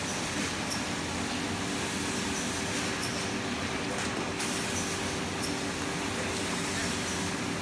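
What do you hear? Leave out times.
Book-sewing machines running: a steady mechanical din with a constant hum underneath.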